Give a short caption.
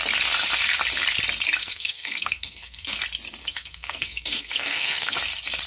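Hot oil sizzling and crackling in a kadai as bay leaves, dried red chilli and whole spices fry for a curry's tempering, with a spatula stirring them.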